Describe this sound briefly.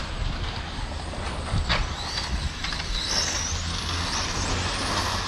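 1/8-scale electric on-road RC cars racing, their motors whining high and rising and falling in pitch as they speed up and slow down, over a steady rushing noise.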